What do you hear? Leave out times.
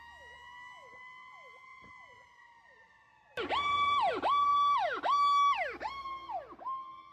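Fire ladder truck responding with its siren: a slow wail rising and falling.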